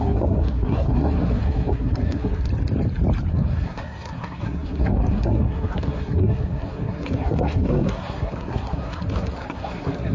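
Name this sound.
wind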